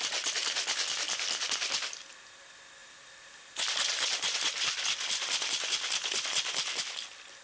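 Baby bottle of powdered formula and water shaken hard to mix it, a rapid rattling slosh in two bouts of a few seconds each with a short pause between.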